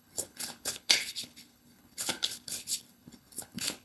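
A deck of tarot cards being shuffled by hand: a quick, irregular run of soft card clicks and slides, coming in clusters with short pauses.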